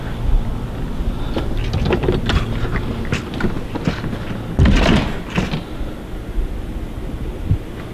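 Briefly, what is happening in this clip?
A back door being opened and shut.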